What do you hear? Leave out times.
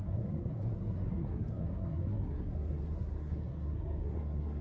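Road noise inside the cabin of a moving Maruti Suzuki Baleno.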